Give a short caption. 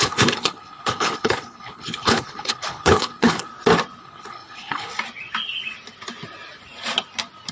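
Irregular clicks and knocks of a thin hand tool and hands working on a plastic amplifier-speaker cabinet.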